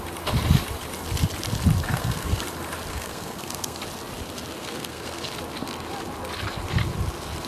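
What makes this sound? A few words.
rushing noise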